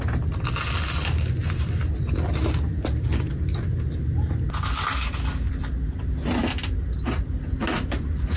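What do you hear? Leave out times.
Crunchy bites into a toasted hot sandwich, with scattered clicks and crunches over a steady low rumble.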